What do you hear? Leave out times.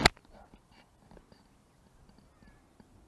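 Fingers rubbing and fumbling on a small handheld camera close to its microphone.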